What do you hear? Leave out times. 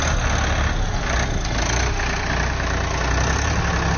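Farm tractor diesel engines running steadily under load as the tractors work through deep, waterlogged mud.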